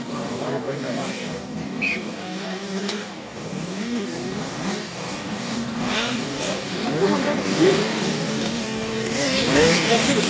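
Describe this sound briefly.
Several small two-stroke 65cc motocross bikes revving hard around the dirt track, their engine notes repeatedly climbing and dropping through the gears.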